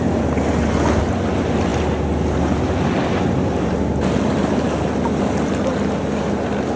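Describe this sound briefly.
Sea surf and wind buffeting the microphone at the shoreline.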